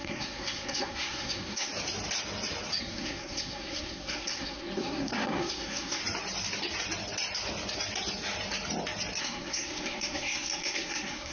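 A small dog walking between rows of plastic bottles on a tiled floor: scattered light clicks and taps, with one louder knock about five and a half seconds in.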